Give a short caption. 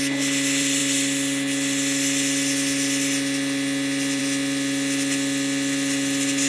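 Airbrush spraying at low pressure, about 12 psi, a soft steady hiss of air. Under it a small electric motor hums steadily.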